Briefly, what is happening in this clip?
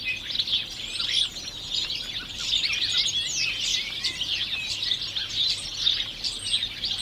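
A flock of small songbirds chirping and twittering without a break, many calls overlapping.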